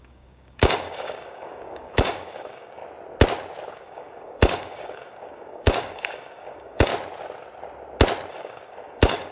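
Ruger Mini-14 semi-automatic rifle fired ten times, about a second apart, each shot followed by a short echo. The shots begin about half a second in and come a little faster near the end.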